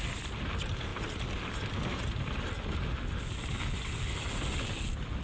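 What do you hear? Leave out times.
Santa Cruz Megatower mountain bike rolling fast down a dirt singletrack: steady wind buffeting the microphone over the rumble of the tyres on the dirt, with scattered rattles from the bike over bumps.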